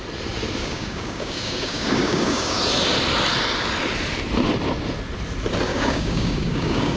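Wind rushing over the microphone with a snowboard sliding and scraping on snow, swelling louder about one and a half to two and a half seconds in.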